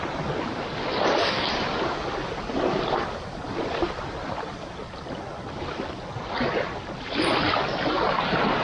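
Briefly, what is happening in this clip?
Sea water washing and splashing in irregular surges, with no engine or other steady tone.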